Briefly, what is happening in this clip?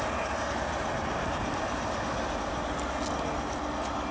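GWR InterCity 125 (HST) with MTU-engined Class 43 power cars running past.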